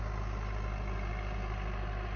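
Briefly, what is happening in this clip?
Heavy diesel earthmoving machinery running at a steady pace, with a deep, even engine note.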